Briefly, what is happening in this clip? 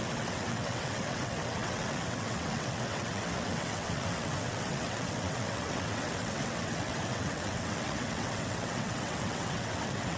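Flash-flood torrent of churning water rushing through a river valley: a loud, steady, unbroken rush.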